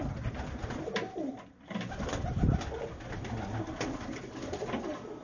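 Viennese domestic pigeons cooing in a small loft, in low, short calls, with a few short clicks among them. The cocks are cooing and squabbling because two males have just been let in with the others.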